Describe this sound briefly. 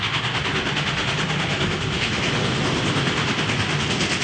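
Freight train cars rolling past, with a steady noise of wheels on rail.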